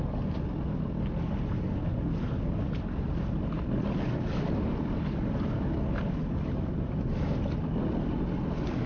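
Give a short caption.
A motor watercraft running steadily on open water, its engine noise mixed with water rushing past and wind buffeting the microphone.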